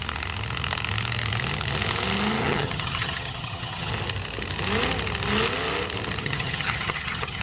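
Demolition derby pickup truck engines running and revving, the pitch rising and falling about halfway through, over a steady low engine hum, with a few knocks of the trucks hitting each other.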